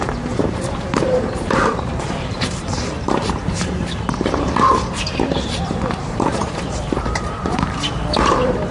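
Tennis ball struck by a racket during a rally on a hard court: three sharp hits about three seconds apart, with fainter ball bounces and footsteps between them.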